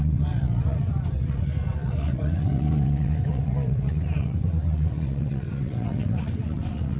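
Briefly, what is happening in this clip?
Can-Am Maverick X3 side-by-side running steadily as it drives up the trail.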